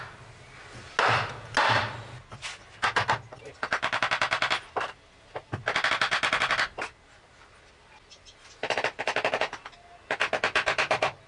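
Three sharp hammer blows struck through a piece of wood onto a differential housing, then four bursts of rapid rattling hammering, about a second each, typical of an impact wrench working the diff cover bolts.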